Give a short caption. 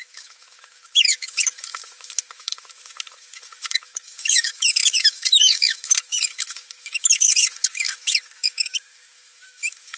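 Scattered scratching, tapping and rustling of hands and kitchen utensils working pie filling and dough, a spoon and a wooden rolling pin among them. It is heard thin and high.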